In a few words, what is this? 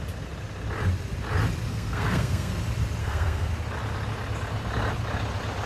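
truck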